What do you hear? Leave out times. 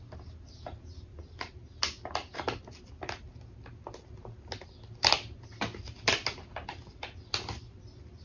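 A small package being opened and handled by hand: faint crinkles with scattered sharp clicks.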